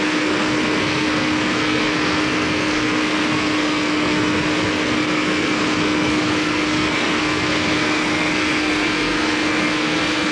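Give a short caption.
Heavy diesel equipment engine running steadily at constant speed, a continuous drone with one unchanging tone.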